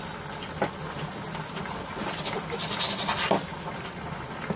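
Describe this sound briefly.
Chef's knife slicing through a cooked beef roast on a wooden cutting board, steadied with a carving fork.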